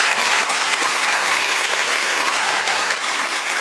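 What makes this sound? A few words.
applause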